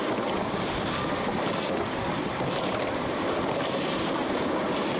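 Ride-on miniature railway train rolling along its narrow-gauge track: a steady rumble of wheels on rail with occasional light clicks.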